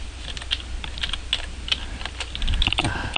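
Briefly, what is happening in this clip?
Typing on a computer keyboard: a run of irregular short key clicks, some in quick clusters, as the words "select all" are typed. A steady low hum lies underneath.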